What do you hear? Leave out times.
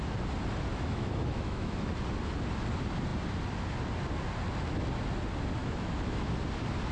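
Steady road noise from a car driving on wet roads in the rain: a constant rumble of tyres and wind with no changes.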